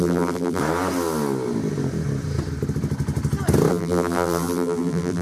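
Loud 2014 Honda CBR125R single-cylinder four-stroke engine running through a Scorpion aftermarket exhaust with the baffle (dB killer) removed. It idles and is revved twice, about half a second in and again about three and a half seconds in, each rev rising and falling back to idle.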